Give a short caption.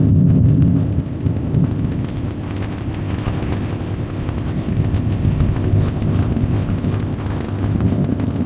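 Thunder rumbling over steady rain.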